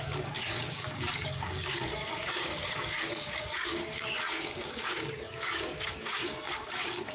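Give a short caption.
Water buffalo being hand-milked into a steel bucket: rhythmic squirts of milk hissing into the pail.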